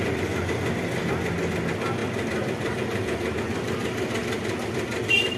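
A steady low mechanical hum, like a motor running in the background, with a brief higher-pitched sound about four and a half seconds in.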